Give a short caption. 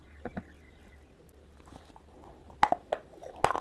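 Dry, crisp crunching of a stick of eating chalk being bitten and chewed, close to the microphone. The sharp crunches come in clusters.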